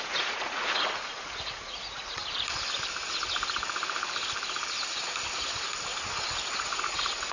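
Outdoor ambience of small birds chirping and a rapid ticking trill for about two seconds near the middle, over the rustle of footsteps through long grass, with a few sharp clicks.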